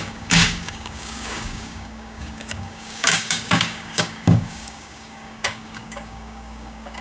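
Plastic back cover of a Xiaomi Redmi 6A being pried off with a guitar pick: a sharp click about half a second in as a clip snaps loose, then a quick run of clicks and taps a few seconds later as the cover comes free and is handled.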